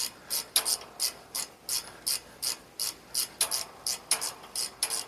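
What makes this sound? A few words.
ratchet wrench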